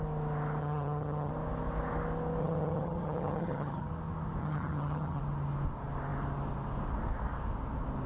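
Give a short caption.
BMW M5 E61's 5.0-litre V10 exhaust through the standard rear silencers, heard close up from the back of the car while it drives in traffic at low revs.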